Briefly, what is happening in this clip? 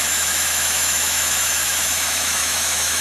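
Ninja press-top chopper's motor running steadily, blending chopped green apple and water, with a constant low hum under a loud whirr.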